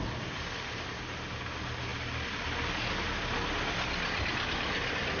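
Motor vehicle engine running steadily. Its low hum fades about halfway through and a higher, faster rattle takes over.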